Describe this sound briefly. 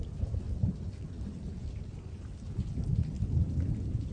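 Heavy rain falling.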